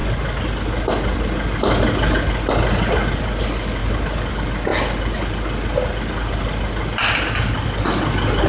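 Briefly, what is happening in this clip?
Hard jai alai ball (pelota) knocking sharply on the concrete court, about eight irregular cracks.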